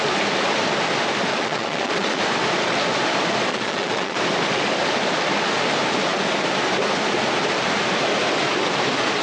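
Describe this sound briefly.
Small rocky forest stream running strongly over rocks and a little cascade, a steady rush of water.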